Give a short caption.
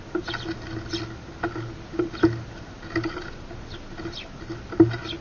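House sparrows pecking and cracking sunflower seeds on a wooden platform feeder: irregular sharp taps and clicks of beaks and shells, with a low hum coming and going underneath.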